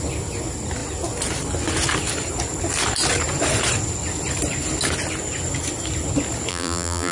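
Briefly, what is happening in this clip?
Hand pruning shears snipping small shoots off a tree trunk.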